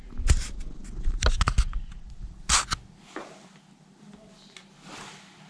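A cat brushing and bumping against a camera on the floor: scuffing rubs and a few sharp knocks close to the microphone, dying away to near quiet about two and a half seconds in.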